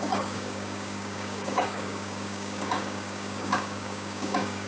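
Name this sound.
mouse click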